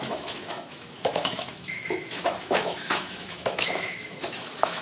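Hands working paper rocket nose cones: light rustling and clicking of the cones, with fingers dipping into a basin of water. A short high note repeats about every two seconds.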